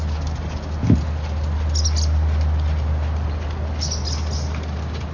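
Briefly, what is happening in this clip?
A ridden horse's hoofbeats in a steady run of soft knocks, over a low steady rumble.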